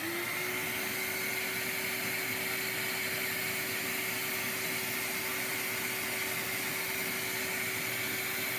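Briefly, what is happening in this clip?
BKM 4 clarinet reed profiling machine running while it cuts a reed blank: a loud, steady motor hum and whine over a wide hiss, starting at once and holding even.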